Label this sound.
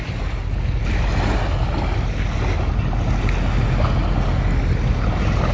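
wind and waves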